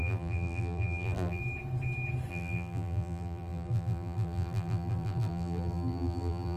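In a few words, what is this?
metro train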